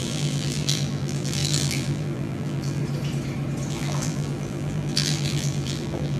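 Water running and splashing at a kitchen sink, coming and going in short spells, over a steady low hum.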